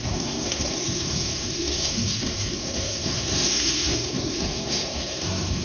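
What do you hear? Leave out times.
Bone-in veal loin steak searing in olive oil in a hot skillet over high heat, sizzling steadily.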